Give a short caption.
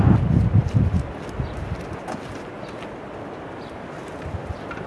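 Footsteps of a man and a dog on a concrete driveway, short scattered clicks of steps.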